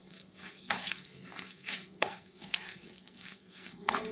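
Spoon stirring a thick chana dal and bathua batter with chopped onion in a steel bowl: irregular scrapes and clicks of the spoon against the bowl, loudest about a second in and near the end.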